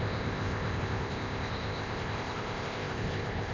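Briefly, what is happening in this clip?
Mack truck's diesel engine idling steadily.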